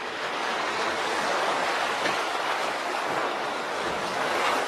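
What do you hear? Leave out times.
Ocean surf washing on a shore, a rushing noise that swells and ebbs gently.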